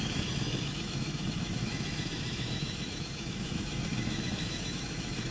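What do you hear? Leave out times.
Cordless drill running steadily at full speed, its bit boring a recess for a carriage bolt head into a rubber foot.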